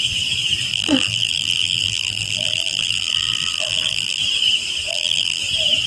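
Night chorus of crickets chirring steadily in a high, finely pulsing trill, with a short falling vocal sound about a second in.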